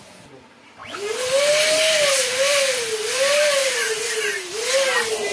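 Electric balloon pump switching on about half a second in and running with a rush of air as a balloon inflates on its nozzle; its hum wavers up and down and sinks in pitch near the end.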